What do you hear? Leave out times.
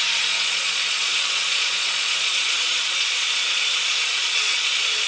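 Electric orbital sander running under load, sanding a 3D-printed PETG Carbon plastic panel flat.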